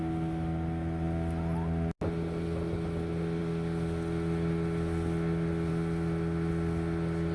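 Motorboat engine running at a steady speed, with an even, unchanging hum. The sound drops out completely for an instant about two seconds in.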